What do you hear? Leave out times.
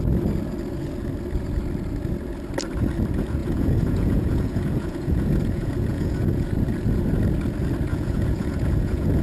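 Wind rushing over the microphone of a camera on a moving bicycle, a low rumble that swells and fades, with three faint ticks.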